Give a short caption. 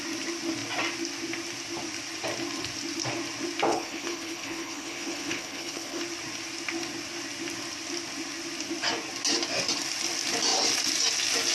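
Chopped onions sizzling in oil in a metal kadhai as they are browned lightly, with a perforated steel ladle scraping and clinking against the pan while they are stirred now and then.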